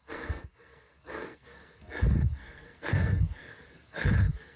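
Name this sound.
breathing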